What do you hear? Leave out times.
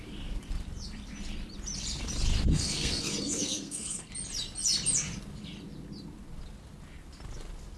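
House sparrows chirping.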